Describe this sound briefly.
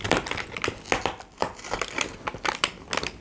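Cardboard door of a cosmetics advent calendar being pried and torn open by hand.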